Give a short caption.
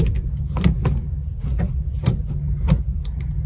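Plastic clothes hangers clicking and clacking against a wire closet rod as garments are pushed along it: a handful of sharp, separate clacks.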